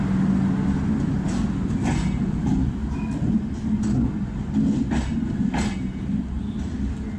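Tejas Express coaches rolling past at low speed: a steady low rumble with a series of sharp wheel clicks on the track. The sound fades as the last coach, the luggage-brake and generator car, goes by.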